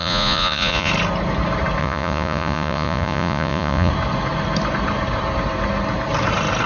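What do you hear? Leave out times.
Old Japanese bench drill press running with a steady motor hum while a twist drill bores through square steel tube.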